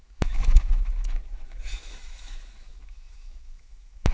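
Two sharp knocks with low buffeting rumble on a body-worn camera's microphone, and a short hiss between them, as a cast net is handled and thrown. The net spreads onto the water in a ring of splashes.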